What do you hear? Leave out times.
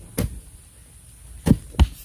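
A bamboo pole driven down into clay soil to dig a hole, about six dull thuds at an uneven pace.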